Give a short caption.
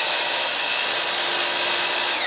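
Miter saw motor running at full speed with a steady whine.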